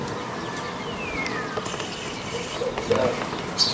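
Garden ambience: a faint bird whistle falling in pitch about a second in, then low, short cooing calls near the end, with a sharp click just before the end.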